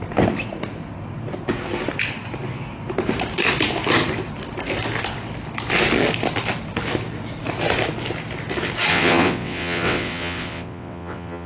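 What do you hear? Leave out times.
Plastic shrink-wrap crinkling and rustling as it is pulled off boxes, with cardboard boxes handled and a few light knocks.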